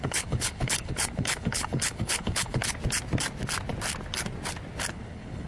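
Socket ratchet clicking steadily, about four or five clicks a second, as it turns the forcing screw of a pulley installer to press the pulley onto a power steering pump shaft. The clicking stops about four and a half seconds in, with one more click near the end.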